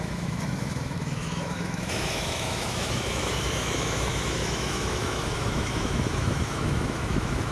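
A motorcycle or scooter engine running steadily while riding. From about one and a half seconds in, a rush of wind on the microphone rises over it.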